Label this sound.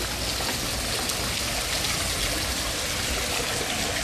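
pool water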